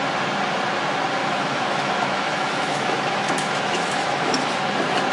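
Steady, even background hiss, with faint light clicks in the second half as a small circuit board and pliers are handled.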